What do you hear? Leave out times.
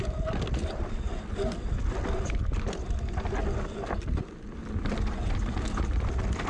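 Mountain bike riding down a rocky dirt trail: wind rumble on the camera's microphone mixed with the rattle and clicks of the bike and its tyres over dirt and rock.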